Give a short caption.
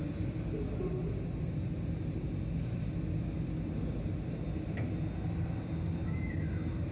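Boeing 787-9 airliner's engines at idle as it taxis slowly onto its stand: a steady low rumble with a hum.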